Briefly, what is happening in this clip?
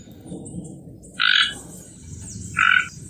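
Toco toucan calling.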